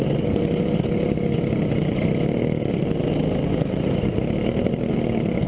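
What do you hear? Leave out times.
Racing dirt go-kart's engine running hard, heard from on board, its pitch wavering up and down without a break.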